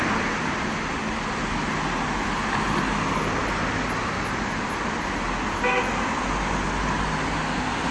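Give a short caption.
Steady city road traffic: cars and vans passing, the noise swelling as each goes by.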